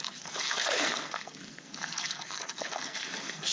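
Water splashing as a brown trout is let go from a hand in shallow water, loudest about half a second in, followed by smaller splashes and drips as hands rinse in the water.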